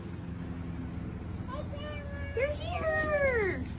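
Young children calling out excitedly in high voices, with long falling calls loudest in the second half, over the low steady running of a vehicle engine pulling up close.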